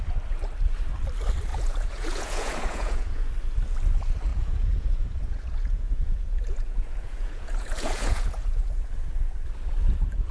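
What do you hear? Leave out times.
Wind buffeting the microphone in a steady low rumble over shallow saltwater lapping and sloshing. Four short swells of rushing, splashing noise stand out.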